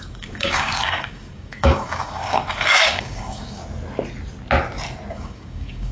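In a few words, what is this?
liquid pouring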